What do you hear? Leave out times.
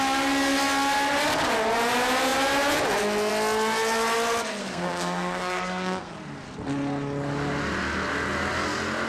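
Drag cars launching and running down the strip, engines revving hard, with the pitch climbing and dropping back at each gear shift.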